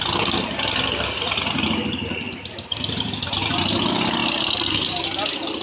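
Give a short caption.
Street noise of vehicle engines running, with people talking in the background.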